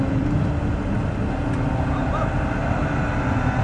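Engine of a mobile crane running steadily: a low rumble with a constant hum.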